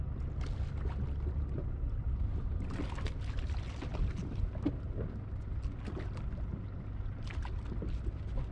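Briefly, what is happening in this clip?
Small fishing boat at sea: a steady low motor hum with wind and water noise.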